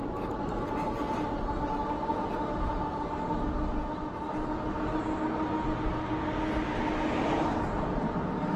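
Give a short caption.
Electric bike's motor whining at a steady pitch while cruising, over wind and road rumble.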